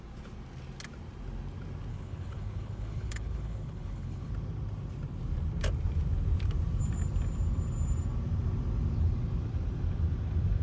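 Car driving, heard from inside the cabin: a steady low engine and road rumble that grows louder about halfway through, then eases off near the end. A few faint clicks come through in the first half.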